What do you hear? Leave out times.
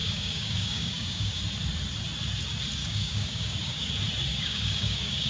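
Outdoor ambience: a low, uneven wind rumble on the microphone under a steady high-pitched drone.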